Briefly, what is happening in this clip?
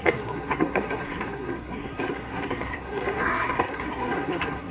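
Mango leaves and twigs rustling, with irregular small clicks and knocks, as a long wooden pole tipped with a cut plastic bottle is pushed up through the branches to pick the fruit.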